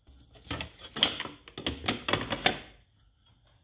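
Irregular clicks and knocks of hand tools and parts being handled in a car's engine bay, stopping about three seconds in.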